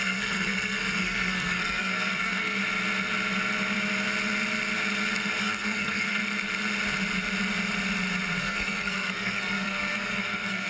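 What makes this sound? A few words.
aircraft engine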